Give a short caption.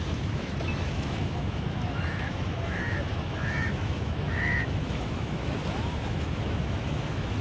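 Steady outdoor noise of wind and sea water.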